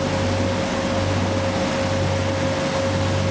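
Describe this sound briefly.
Bateau Mouche tour boat's engine running steadily under way: a low pulsing throb and a steady whine, over the rush of the churning propeller wake.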